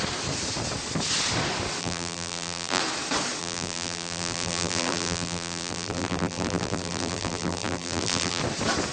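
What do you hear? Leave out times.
1-ton closed-die forging hammer striking a hot workpiece in the die.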